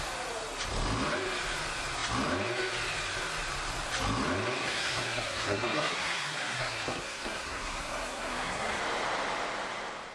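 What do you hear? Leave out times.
Mazda RX-8 Type S's 13B-MSP two-rotor rotary engine running through an aftermarket Autoexe titanium exhaust, revved several times in quick rising-and-falling blips.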